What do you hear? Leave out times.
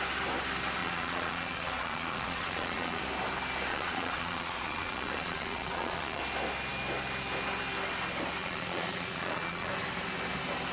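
Tile-and-grout extraction machine running with its spinner cleaning tool: a steady, loud vacuum rush with spray hiss and a thin high whine.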